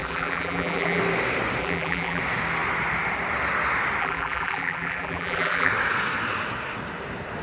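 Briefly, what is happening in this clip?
Motorway traffic passing at speed.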